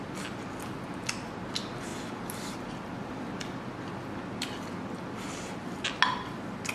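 Eating by hand: fingers picking through rice on a plate, with scattered small clicks and one sharper clink against the plate about six seconds in, over a steady background hiss.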